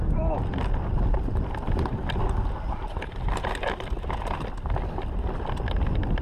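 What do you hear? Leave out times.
Mountain bike ridden fast down a dirt forest trail: wind rushing over the microphone, with tyre rumble and rapid rattling and clicking from the bike over rough ground.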